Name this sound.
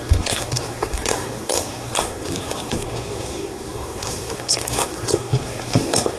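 slime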